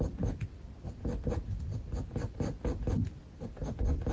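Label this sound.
pencil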